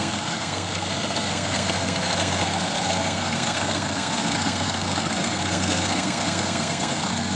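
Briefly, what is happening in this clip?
Kubota DC70Plus rice combine harvester running steadily under load, its diesel engine and machinery working as it cuts and threshes rice, with a steady low pulsing hum.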